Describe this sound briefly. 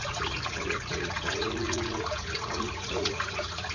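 Water trickling and bubbling in an aquarium tank, over a low steady hum.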